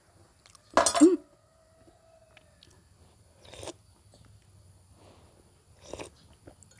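Close-up crunching and chewing of fried banana, bitten off a spoon, with a few sharp crunches at intervals; the loudest comes about a second in.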